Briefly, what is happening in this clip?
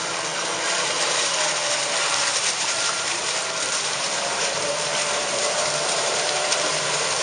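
25 HP two-stroke Mercury outboard running at speed on an inflatable tunnel-hull speedboat, its engine note wavering up and down over a steady hiss.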